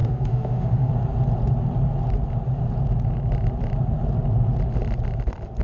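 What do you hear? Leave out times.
Steady wind rumble on the microphone of a bicycle-borne camera while riding on the road, easing slightly a few times.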